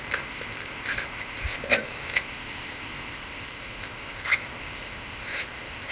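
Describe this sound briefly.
Light metallic clicks and scrapes of bobby pins in a small hinged metal tin being handled, scattered irregularly.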